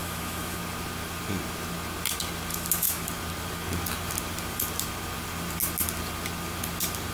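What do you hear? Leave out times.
Scattered sharp plastic clicks and small knocks of over-ear headphones being handled and put on, over a steady low electrical hum.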